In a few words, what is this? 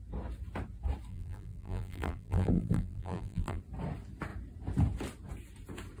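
footsteps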